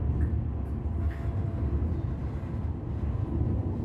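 Steady low rumble of an Alstom Citadis Dualis tram-train running along the track, heard from inside the passenger cabin, with a faint steady motor hum and a few brief squeaks in the first second and a half.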